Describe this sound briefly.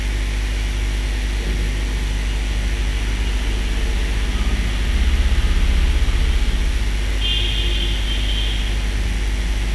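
Open-microphone room tone: a steady low electrical hum under faint hiss.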